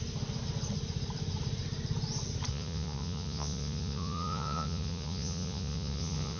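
A small engine idling steadily, a low drone with a fast even pulse. Short rising chirps sound over it, some higher ones repeating about every second and a half.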